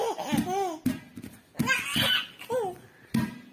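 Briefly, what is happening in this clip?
A baby laughing in repeated bursts.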